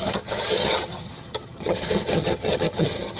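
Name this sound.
scrubbing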